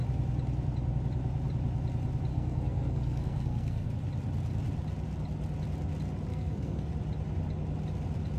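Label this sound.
truck engine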